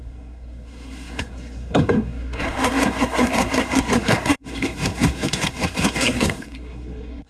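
A plastic shaker bottle knocks down onto a counter, then a paper bag of popcorn is shaken hard, rustling and rattling in fast, even strokes of about five a second for several seconds.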